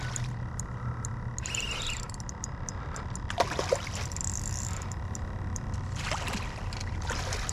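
A hooked red drum splashing at the surface beside the boat as it is played to the landing net, in several short splashy bursts, the last as the net scoops it near the end. Faint ticking runs underneath.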